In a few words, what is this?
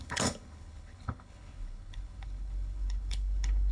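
hand tools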